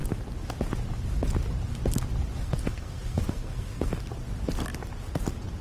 Tårngade, Struer, Denmark - Dry leaves on Tårngade, Struer (left side of street) 2 of 2
Start: Ringgade/Tårngade
End: Tårngade/Danmarksgade